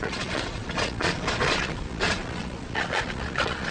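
Hands rummaging through small objects: a string of short, irregular clicks and rustles.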